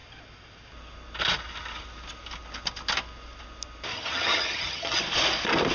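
A refrigerator door opening with a click, then bottles and jars on the door shelves clinking and knocking as they are handled, the loudest knock near the end.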